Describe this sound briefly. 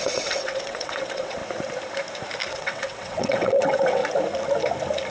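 Scuba diver's exhaled bubbles heard through an underwater camera housing.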